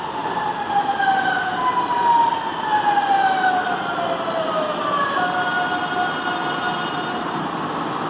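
CPTM electric commuter train pulling in and braking to a stop at the platform. Several whining tones from its traction motors glide steadily down in pitch over about six seconds and fade out near the end, over the steady rumble of wheels on rail.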